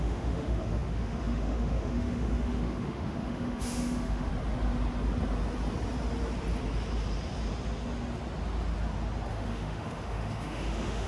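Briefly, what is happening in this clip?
City street traffic with heavy vehicles such as buses and trucks running past, a steady low rumble throughout.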